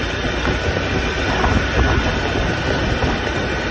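A Honda scooter riding along at street speed: uneven wind buffeting on the microphone over the steady running of the engine and tyres.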